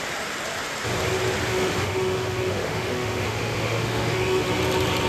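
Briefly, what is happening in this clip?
Three-rail O-gauge model freight train rolling on its track with a steady rushing clatter of wheels on rail.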